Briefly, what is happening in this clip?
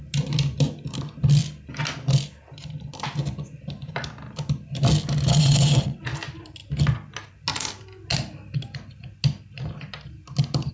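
Plastic Lego bricks clicking and snapping together by hand, with loose pieces knocking and scraping on a wooden tabletop as they are picked through. Many short clicks, broken by a few louder spells of rattling and scraping.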